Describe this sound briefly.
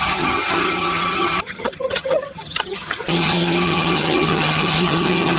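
Pressure washer running, a steady motor whine under the hiss of the spray.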